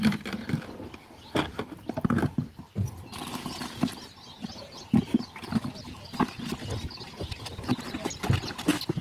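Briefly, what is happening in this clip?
Plastic buckets being set down and handled at a water tank's tap, with footsteps: a run of irregular knocks and clunks.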